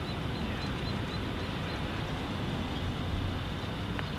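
Steady outdoor background noise with no clear source, and one faint tap near the end: a putter striking a mini golf ball.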